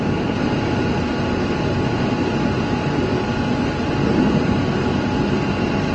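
100-watt CO2 laser cutter running as it cuts a foam sheet: a steady whooshing air noise with faint steady hums, swelling slightly about four seconds in.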